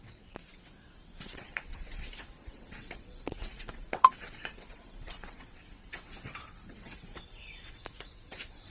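Footsteps scuffing on a dirt floor with phone-handling noise: a run of scattered clicks and scuffs, with one sharp clink about halfway through. Faint bird chirps near the end.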